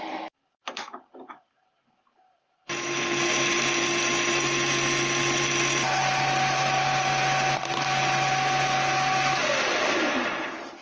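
Metal lathe starts about two and a half seconds in and runs steadily with a whine, its tool cutting across the face of a spinning metal cylinder. Near the end the lathe spins down, the pitch falling until it stops.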